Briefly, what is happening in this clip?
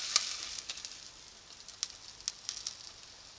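An egg-dipped cheese sandwich sizzling in a nonstick frying pan while a metal spatula scrapes and knocks against the pan.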